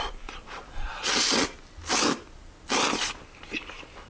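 Hot ramen noodles being blown on and slurped from chopsticks, in three short, sharp, noisy pulls, followed by a few faint clicks.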